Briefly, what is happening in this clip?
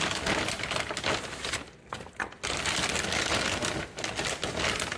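Plastic bag of frozen meatballs crinkling as handfuls are pulled out and dropped into the sauce, in three stretches with short pauses between.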